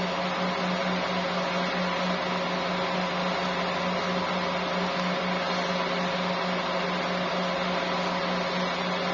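Steady mechanical hum with a constant low tone and a fainter higher tone over an even whirring haze, unchanging throughout.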